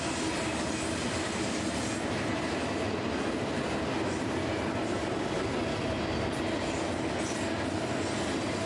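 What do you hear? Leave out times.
Double-stack intermodal freight train's well cars rolling past at steady speed: a continuous rumble of steel wheels on rail with a steady squeal of wheels grinding against the curving rail.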